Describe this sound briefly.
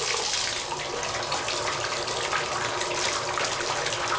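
Water running steadily from a tap into a bathtub.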